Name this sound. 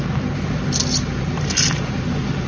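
treat toy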